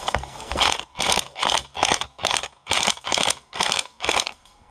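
Airsoft rifle firing about ten shots in steady semi-automatic succession, roughly three a second, after a single click.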